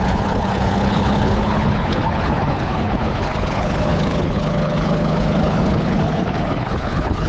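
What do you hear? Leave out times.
Go-kart engine heard from the driver's seat, its pitch climbing and falling several times as the kart speeds up and slows through the corners, over a constant rush of noise.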